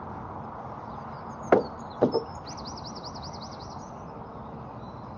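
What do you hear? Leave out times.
Wooden knocks of timber laths being set into position on a wooden shed frame.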